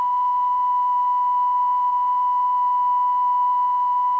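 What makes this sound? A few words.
test tone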